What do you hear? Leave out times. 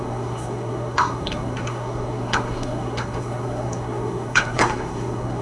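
A fork clicking and tapping against a plastic takeout tray while pasta is twirled: a handful of sharp, separate clicks.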